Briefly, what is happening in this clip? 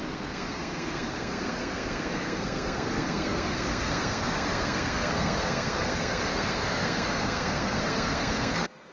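Rushing river rapids: a steady rush of white water that grows louder.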